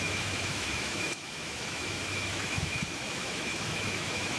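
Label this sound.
wind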